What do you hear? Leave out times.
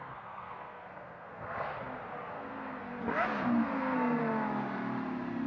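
Decatted (catalytic converters removed) Lamborghini Gallardo Superleggera V10 on track, its exhaust growing from faint to loud as the car comes closer.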